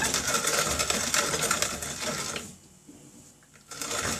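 Hand-cranked FlicFloc grain flaker pressing buckwheat and oats between its rollers: a fast, steady rattling crunch while the crank turns. It stops for about a second a little past halfway, then starts again.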